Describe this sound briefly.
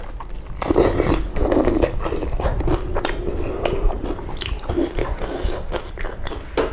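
Close-up eating: a person biting into and chewing a lettuce-wrapped piece of fried salmon, with many crisp crunches and wet mouth sounds.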